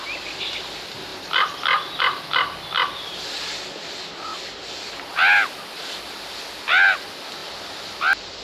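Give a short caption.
Common ravens calling: two quick runs of about five short calls each.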